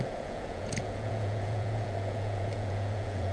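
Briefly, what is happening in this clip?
Steady mechanical hum in the room.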